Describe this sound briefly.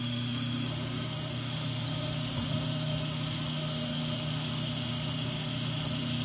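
Electric stick blender running steadily, immersed in soap batter and bringing it from a light trace toward a medium trace.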